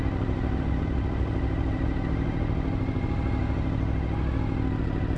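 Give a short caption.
Motorcycle engine running steadily at low road speed, heard from the rider's seat, with small rises and falls in pitch.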